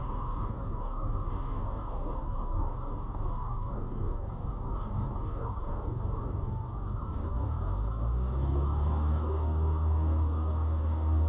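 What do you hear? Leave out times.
Cessna 172's piston engine and propeller heard in the cockpit, running at low power during the landing roll.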